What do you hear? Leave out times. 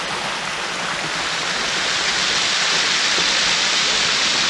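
Water of a small waterfall pouring and splashing over layered rock in a steady rush.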